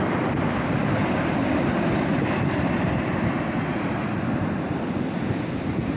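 Wind buffeting the microphone, with the steady rush of surf behind it.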